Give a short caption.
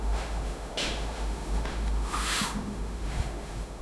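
Chalk writing on a blackboard: short scratchy strokes and light taps, with a few longer strokes standing out.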